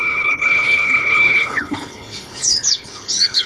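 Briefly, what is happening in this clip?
White-eye (pleci) singing in repeated bursts of fast, high twittering chirps.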